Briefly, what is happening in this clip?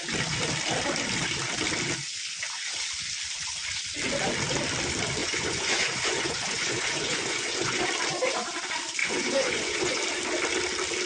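Water running steadily, an even rushing hiss that carries on without a break.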